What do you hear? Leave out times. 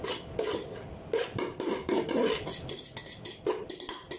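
A utensil scraping and clinking against a bowl and pot in a series of irregular strokes as cooked basmati rice is scooped out and spread in a layer over chicken for biryani.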